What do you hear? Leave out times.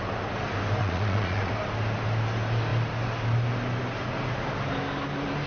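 Dodge Ram's Cummins turbo-diesel inline-six pulling a weight-transfer sled.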